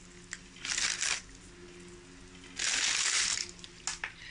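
A paper bag of flower bulbs crinkling twice as it is handled, each rustle lasting about half a second.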